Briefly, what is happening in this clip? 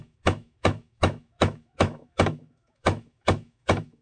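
Hammer driving steel nails into wooden boards.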